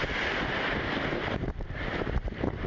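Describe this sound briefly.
Strong wind buffeting the microphone in irregular gusts, over rough sea surf breaking and splashing against a concrete seawall.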